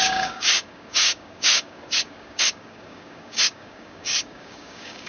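Copic airbrush system spraying pink Copic marker ink in short puffs of air, about eight bursts roughly half a second apart, spaced wider near the end. The airbrush compressor's steady hum cuts off about half a second in.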